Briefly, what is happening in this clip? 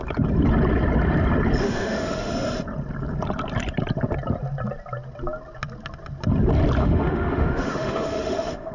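Scuba diver breathing through an Atomic regulator underwater: each breath in is a short hiss from the regulator, each breath out a longer, loud burble of exhaust bubbles, about six breaths in a slow, even rhythm.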